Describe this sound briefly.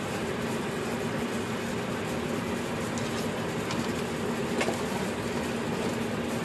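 Steady low machine hum, like a fan or heater running, with a few faint clicks of small tools on the plastic model chassis.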